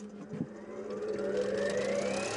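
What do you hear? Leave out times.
Bench grinder with a coarse grinding wheel switched on: a low hum.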